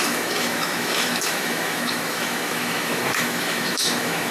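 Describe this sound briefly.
Close-miked chewing of a mouthful of soft sub sandwich: sparse wet mouth clicks and smacks.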